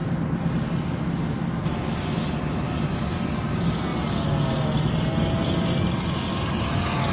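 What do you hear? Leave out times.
Tracked amphibious assault vehicles' diesel engines running steadily as they drive through the surf onto the beach, with a constant low hum.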